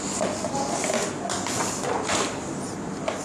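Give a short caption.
Scattered light knocks, clicks and brief rustles, irregularly spaced, from small objects being handled.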